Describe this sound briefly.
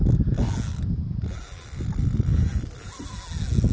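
Conventional fishing reel clicking and whirring under the load of a hooked sturgeon on a deeply bent rod.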